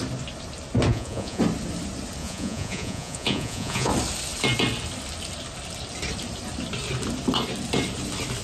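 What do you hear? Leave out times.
Metal ladle repeatedly scraping and knocking against a steel wok while garlic, ginger and dried chilies sizzle in hot oil: aromatics being stir-fried.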